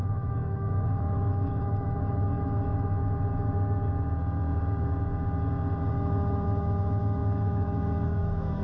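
Takeuchi 145 excavator's diesel engine running steadily under load, with a steady hydraulic whine as it drives the ditch cutter bar through reeds. The pitch of the whine changes briefly near the end.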